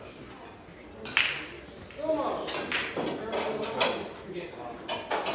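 Indistinct voices talking in a pool hall, with a sharp click about a second in and a few lighter clacks later on.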